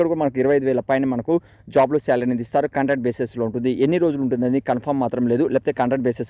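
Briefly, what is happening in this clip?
A man talking continuously in Telugu, with a thin, steady high-pitched whine running faintly underneath.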